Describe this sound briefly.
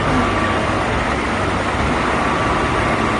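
Milling machine cutting a helical flight into a steel injection-molding screw with an end mill: a steady, continuous metal-cutting noise with thin steady tones over it and the machine's running hum beneath.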